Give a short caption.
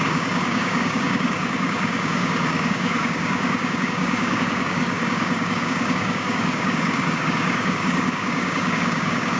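Boostpower twin-supercharged EFI marine engine idling steadily on the trailer.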